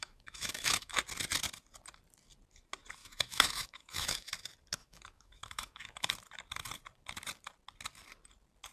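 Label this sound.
soap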